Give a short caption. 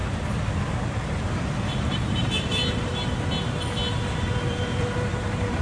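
Many motorcycles riding past slowly in a procession, their engines running together steadily.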